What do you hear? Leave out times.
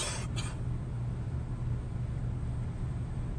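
Scania truck cruising at steady motorway speed, heard from the cab: a constant low engine drone over even tyre and road rumble.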